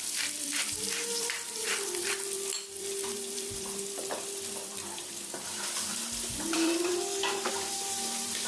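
Sliced garlic and fresh herbs sautéing in olive oil in a large pot at medium heat: a steady sizzle, with a wooden spoon stirring and scraping in the pot and a sharp knock about two and a half seconds in. Faint held tones run underneath.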